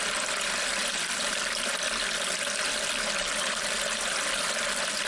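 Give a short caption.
Steady running water with no breaks, the masking sound track of a subliminal-affirmation recording.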